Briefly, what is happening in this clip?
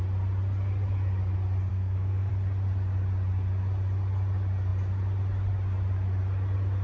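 A steady low engine hum that holds an even level without rising or falling.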